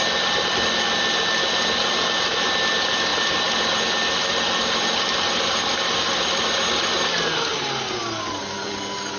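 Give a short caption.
Electric tilt-head stand mixer whisking a runny cake batter at high speed, its motor giving a steady high whine with the whisk running in the bowl. The whine holds one pitch throughout.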